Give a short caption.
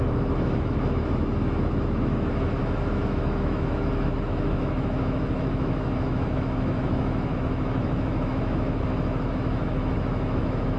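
Interior sound of a 2006 Gillig hybrid bus with a Cummins ISB 5.9L diesel and Allison EP40 hybrid drive, running steadily while stopped.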